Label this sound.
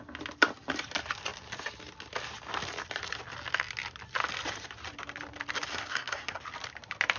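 packaging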